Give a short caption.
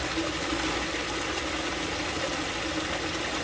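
Water pouring steadily over a small rock cascade into a pool, a continuous splashing rush with a steady low hum underneath.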